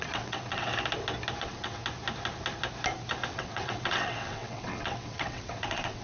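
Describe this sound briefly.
Hand rod wrapper clicking and ticking as the rod blank is turned by hand, winding thread off the spool onto a guide foot: many light clicks in uneven clusters, with a few sharper ticks.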